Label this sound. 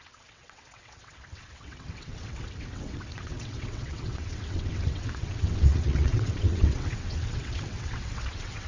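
thunderstorm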